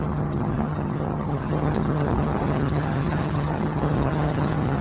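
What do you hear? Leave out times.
Wind rushing over the microphone of a moving bicycle ride, a steady low rumbling noise without breaks.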